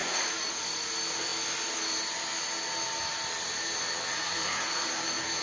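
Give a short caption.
T-Rex 450-class electric RC helicopter hovering near the ground: a steady whine from its electric motor and spinning rotor blades, holding several tones at once.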